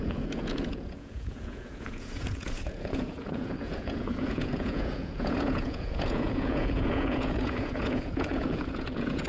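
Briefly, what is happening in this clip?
Mountain bike rolling fast over a dry dirt trail: a steady rumble of knobby tyres on the ground.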